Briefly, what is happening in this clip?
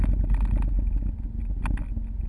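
Car driving at highway speed: a steady low rumble of engine and tyre noise, with frequent short knocks and thumps.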